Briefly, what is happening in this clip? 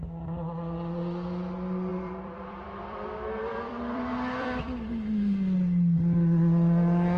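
Rally car engine accelerating hard on tarmac as it approaches.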